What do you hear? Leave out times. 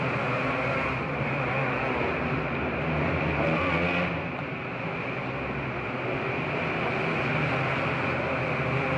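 A field of winged outlaw karts racing on an indoor dirt track.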